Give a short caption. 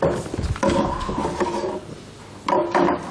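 Handling noise at a wooden lectern as it is set up.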